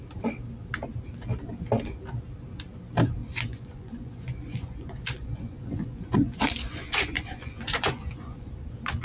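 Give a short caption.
Fingers pressing a cotton wick into the edge of a honeycomb beeswax sheet on a wooden table.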